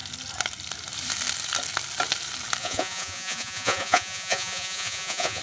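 Sliced onions and green chillies sizzling in hot oil in a kadhai, with a steady hiss. A steel spoon stirs them, scraping and clicking against the pan at irregular moments.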